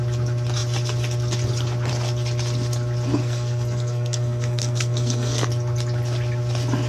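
A steady low electrical hum, with faint crinkling and rustling of folded paper banknotes being unfolded and handled.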